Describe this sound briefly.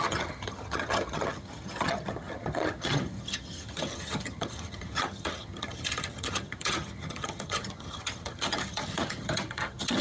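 Clicks, taps and scrapes of a PS4 console's parts being handled and fitted back together.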